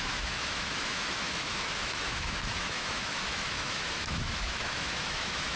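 Heavy rain pouring down through the trees, a steady hiss, with a few drops ticking close by and a dull bump a little past four seconds in.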